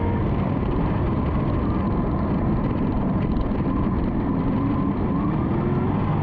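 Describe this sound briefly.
Sprintcar's V8 engine heard onboard at racing speed, loud and constant.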